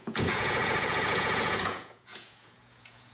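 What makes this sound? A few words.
starter motor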